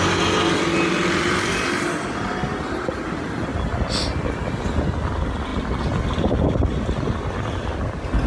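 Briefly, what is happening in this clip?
Motorbike riding along a road, with rough wind rumble on the microphone and the engine's drone underneath.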